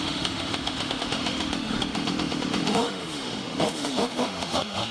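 Chainsaw engine running steadily for about three seconds, then revved up and down several times in quick succession.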